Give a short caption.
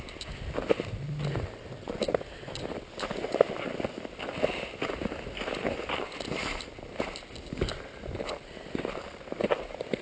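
Footsteps crunching on a packed-snow road scattered with sand and grit: a continuous run of irregular crunches and scuffs.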